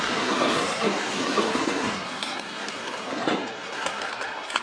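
KT-320 horizontal flow-wrapping machine running as it wraps trays in heat-seal film: a steady, dense noise with a few sharp clicks in the second half.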